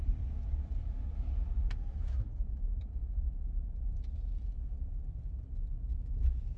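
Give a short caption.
Steady low engine and road rumble heard inside a moving vehicle's cabin.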